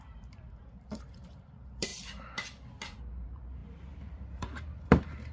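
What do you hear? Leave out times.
A metal ladle clinking and scraping against a metal pan and a stainless steel bowl as spicy fish stew is served. There are several separate clinks.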